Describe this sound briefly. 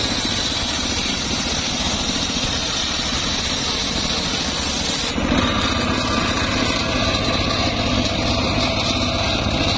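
Homemade circular sawmill running steadily, its large spinning blade ripping a trembesi (rain tree) plank lengthwise, a continuous machine drone with a high blade whine. The sound shifts abruptly a few times.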